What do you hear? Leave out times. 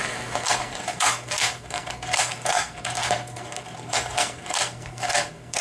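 A plastic Type A 3x3 speedcube being turned quickly by hand between solves: a rapid run of sharp clicking turns.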